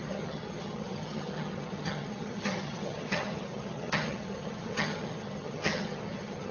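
A regular series of sharp clicks, a little under one a second and slowly spacing out, over a faint steady hum.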